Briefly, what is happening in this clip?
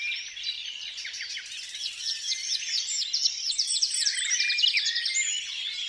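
A dense chorus of many songbirds singing and calling over one another: overlapping chirps, whistles and fast trills with no pause.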